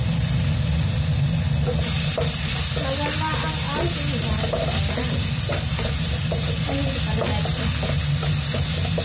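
Chopped ginger and garlic sizzling as they sauté in a nonstick wok, stirred with a wooden spatula that scrapes and knocks against the pan. The sizzle grows louder about one and a half seconds in.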